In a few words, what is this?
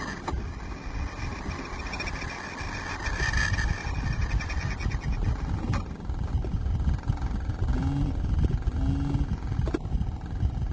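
RC helicopter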